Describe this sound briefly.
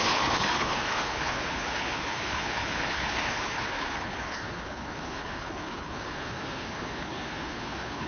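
Road traffic passing on wet pavement, with tyre hiss.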